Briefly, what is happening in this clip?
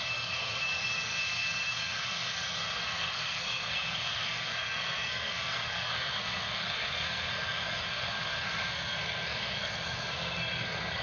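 Early-model Boeing 737 with Pratt & Whitney JT8D turbofans running at low thrust as the jet taxis slowly along the runway: a steady, loud high-pitched whine of several tones over a low rumble.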